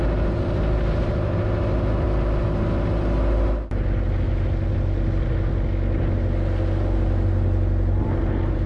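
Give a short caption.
Wooden fishing boat's engine running steadily under way, with wind and water rushing past the hull.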